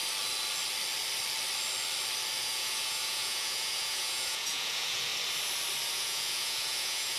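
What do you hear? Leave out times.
Angle grinder grinding the steel edge of a rotary lawnmower blade, a steady harsh grinding hiss over the thin whine of the disc spinning, bringing the whole edge down to remove a nick.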